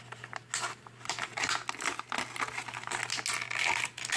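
Clear plastic blister tray of an action-figure package crackling and clicking as it is flexed and handled, in irregular sharp clicks and crinkles.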